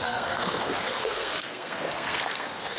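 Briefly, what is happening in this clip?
Water splashing and washing along the bow of a kayak as it is paddled, a steady wash of water noise.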